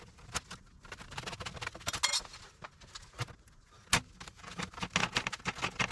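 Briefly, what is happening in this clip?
Workshop metalwork sounds: irregular metallic clinks, knocks and scrapes of tools and sheet steel being handled and worked, with a few longer stretches of rasping.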